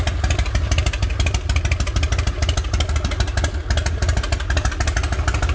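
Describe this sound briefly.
The Twin Cam 88B V-twin of a 2001 Harley-Davidson Night Train idling steadily with a deep, even rumble.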